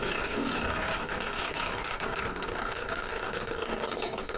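A powered hydraulic jack runs under load, lifting a steel sailboat hull. It makes a steady mechanical drone that turns into a fast, regular pulsing near the end.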